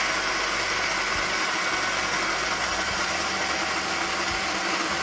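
Electric mixer grinder (mixie) running at steady speed, grinding in its stainless steel jar with the lid held down by hand. It starts abruptly and holds at an even, loud level.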